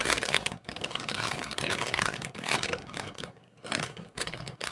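Clear plastic packaging bag crinkling as a squishy toy inside it is handled. The crinkling comes in irregular bursts, almost continuous for the first three seconds or so, then a few separate short crackles near the end.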